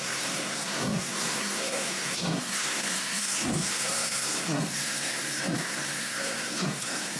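Pere Marquette 1225, a 2-8-4 Berkshire steam locomotive, hissing steam, with a regular thump about once a second over the hiss.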